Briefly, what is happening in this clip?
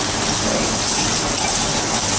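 Succotash of corn, beans and grape tomatoes sizzling in hot olive oil in a stainless steel saucepan, stirred with a metal spoon that scrapes and clinks against the pan.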